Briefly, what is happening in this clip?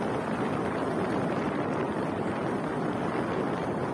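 Steady wind buffeting the microphone of a camera on a moving motorbike, an even rushing noise with no distinct engine note standing out.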